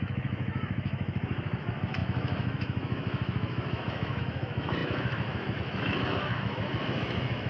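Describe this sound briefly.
Motor scooter engines running close by with a fast low pulsing, amid voices of people around.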